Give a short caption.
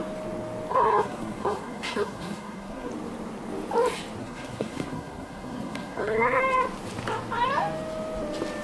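A kitten meowing over and over in short, high calls that rise and fall in pitch.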